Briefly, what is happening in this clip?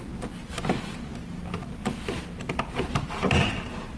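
Sharp plastic clicks and small taps of wire connectors and wiring being handled and fitted back onto a coffee machine's power board.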